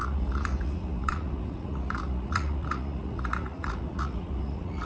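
Irregular, faint clicking at a computer, about two to three clicks a second, as a document is scrolled, over a low steady hum.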